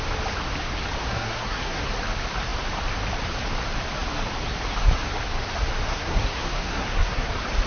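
Steady rush of flowing water from a stream running high after rain, with a soft thump about five seconds in.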